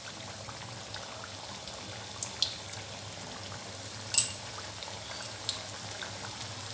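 Cabbage and moong-dal bijora patties deep-frying in hot oil: a steady bubbling hiss with a few sharp pops, the loudest about four and a half seconds in.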